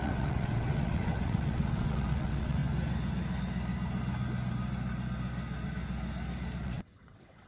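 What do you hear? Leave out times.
A military Humvee's engine running steadily as it drives through deep floodwater.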